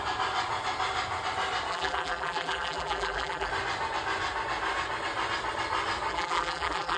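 Sound decoder of an HO scale New York Central Mohawk 4-8-2 model steam locomotive playing steady steam hiss with a quick, even chuff, over the rolling of the model passenger train.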